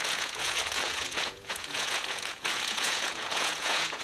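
Plastic garment packaging crinkling and rustling as a garment is opened and pulled out of its bag, in irregular crinkles with a few sharper crackles, the loudest near the end.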